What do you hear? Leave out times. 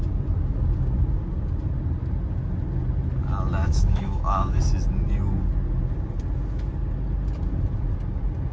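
Steady road and engine rumble heard from inside a moving car's cabin while it cruises along a highway.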